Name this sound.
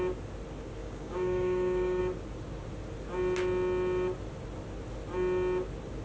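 phone vibration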